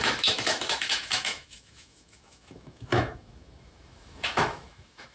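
Tarot cards being shuffled by hand: a quick run of snapping flicks, about six or seven a second, that stops after a second and a half, followed by a few single card snaps or taps.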